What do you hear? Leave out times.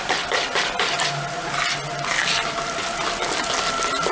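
Wire whisk stirring flour into a wet yeast batter in a plastic bowl.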